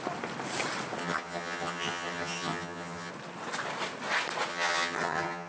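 Footsteps on pavement of a person running from a lit firecracker, with a few sharp clicks, the loudest about four and a half seconds in.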